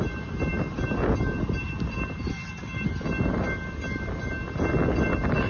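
Railroad crossing warning bell ringing steadily while the crossing gates lower, over a loud low rumble that swells about four and a half seconds in.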